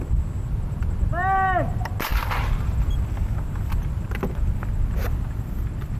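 An air gun used for fishing fires once with a sharp crack about two seconds in, just after a brief squeaky tone that rises and falls. A few lighter clicks follow. Wind rumbles on the microphone throughout.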